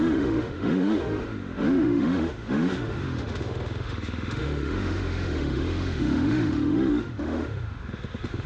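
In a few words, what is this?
dirt bike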